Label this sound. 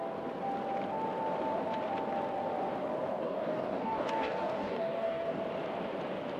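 noise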